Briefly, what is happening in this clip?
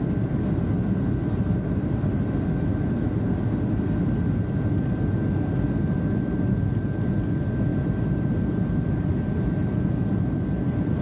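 Steady roar of the CFM56 engines and rushing airflow heard inside a Boeing 737-800 cabin at low altitude.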